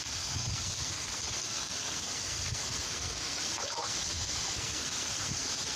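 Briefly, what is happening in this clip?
Shallow stream water trickling and flowing steadily, with a few brief low bumps and small splashes as a hand works at an eel hole in the muddy bank.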